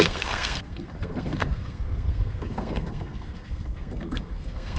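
Wind buffeting the microphone on a fishing boat at sea: a steady low rumble, with a short rush of noise just after the start and a few faint knocks.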